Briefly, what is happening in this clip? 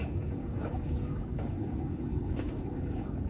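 Outdoor ambience: a steady low rumble.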